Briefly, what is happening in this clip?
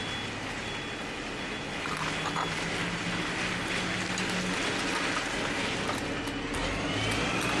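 Heavy truck engine running steadily, with scattered sharp clicks of plastic toy parts being handled.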